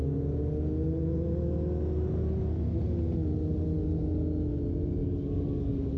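Motorcycle engine running under way on the road, its pitch climbing gently for about three seconds and then easing off, over a heavy low rumble of wind on the microphone.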